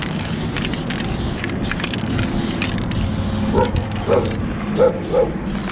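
Aerosol spray paint can hissing in a series of short strokes as letters are painted on a metal dumpster. Near the end, about four short pitched calls sound over it.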